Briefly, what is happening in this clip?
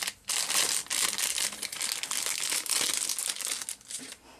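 Thin clear plastic bag crinkling and rustling as it is pulled open and handled by hand, with a couple of brief pauses.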